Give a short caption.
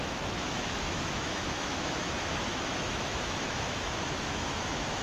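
Steady rush of water from a rain-swollen beck and its waterfall.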